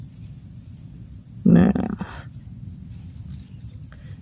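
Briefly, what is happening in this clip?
Night insects chirring steadily at a high pitch, in two thin bands.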